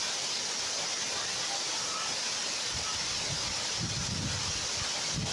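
Waterfall pouring onto rocks: a loud, steady rush of falling water. From about three and a half seconds in, low gusts of wind buffet the microphone.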